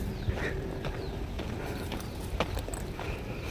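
Irregular footsteps crunching on a dry dirt path, with a low rumble of wind on the microphone.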